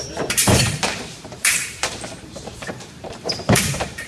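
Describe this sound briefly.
Fencers' footwork during a fast exchange: shoes stamping and sliding on the hall floor in advances and lunges, giving several sudden loud thuds.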